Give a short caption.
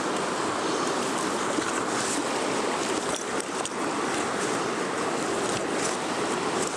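A rocky mountain stream rushing over stones, a steady, unbroken sound of running water close by.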